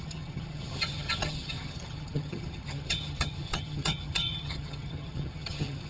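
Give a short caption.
Hammer tapping a chisel against the hub of a stainless steel outboard propeller, knocking the locking tabs into place: about a dozen sharp metallic clinks with a brief ring, in irregular groups.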